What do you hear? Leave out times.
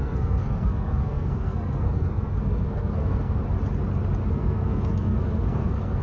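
A moving car's engine and tyre noise heard inside the cabin: a steady low rumble with a faint engine hum, unchanging throughout.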